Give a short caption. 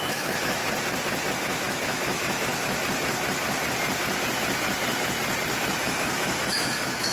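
Polystar RH wicketer plastic bag-making machine running with a steady, fast mechanical clatter.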